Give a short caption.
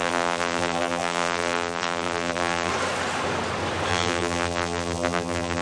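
Steady wind and water noise.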